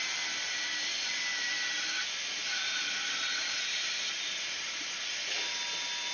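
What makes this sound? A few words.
power tool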